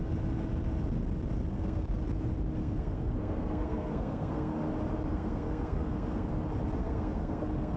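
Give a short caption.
Kawasaki ZX-25R's 249 cc inline-four running at a steady high cruise through an SP Tadao aftermarket exhaust.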